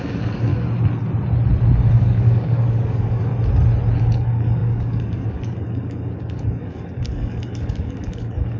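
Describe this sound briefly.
Street-riding noise.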